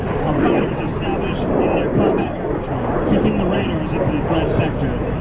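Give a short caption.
Northrop F-5N Tiger II jet fighters, twin J85 turbojets, flying passes overhead.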